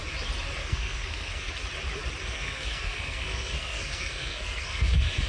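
Pond-side outdoor ambience: a low wind rumble on the microphone, with a stronger gust about four and a half seconds in, and birds chirping faintly.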